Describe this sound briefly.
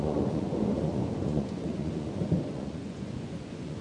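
Rolling thunder from a nearby lightning flash.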